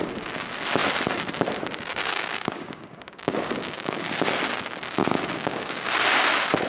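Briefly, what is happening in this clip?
Fireworks cake firing a fast run of spinning UFO shots that end in titanium salutes.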